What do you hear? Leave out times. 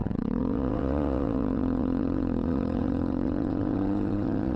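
1986 Honda 125cc dirt bike's single-cylinder engine under way.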